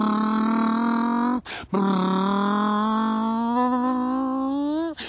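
A man imitating an engine with his voice through closed lips: two long held tones, broken by a short gap about a second in, the second slowly rising in pitch.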